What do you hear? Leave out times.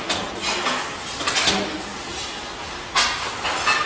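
Metal workshop noise: irregular metallic clanks and knocks, some with short high-pitched ringing or squealing, over a steady din.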